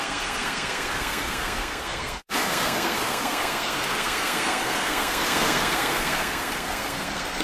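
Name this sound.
sea waves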